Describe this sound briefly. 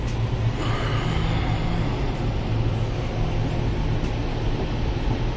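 Steady low rumble of a moving passenger train, heard from inside the closed air-conditioned coach.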